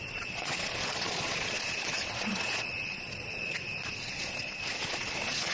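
Rustling and crackling of footsteps and hands moving through dry forest leaf litter while hunting for mushrooms, over a steady high-pitched whine.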